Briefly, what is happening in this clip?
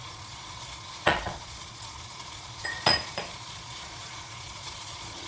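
Steel saucepan of hot water with crushed ginger and cardamom hissing steadily over a gas burner.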